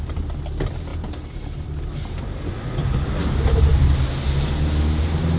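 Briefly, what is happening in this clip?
Four-wheel-drive pickup driving over a rough forest track, heard from inside the cab.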